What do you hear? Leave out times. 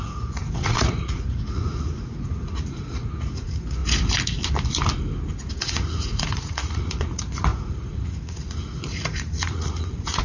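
Plastic disc sleeves in a zippered CD case being turned and handled, crinkling and rustling, with scattered clicks and taps.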